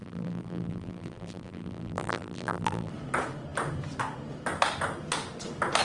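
Table tennis rally: the ball clicking sharply off the paddles and the table, about two to three hits a second, starting about one and a half seconds in, with the hardest hits near the end.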